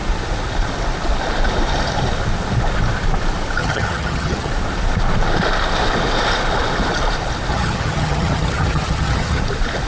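Wind buffeting the microphone, over sea water washing against shore rocks, with a slightly louder surge about five and a half seconds in.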